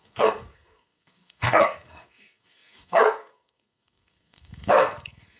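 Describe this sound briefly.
Dog barking in play.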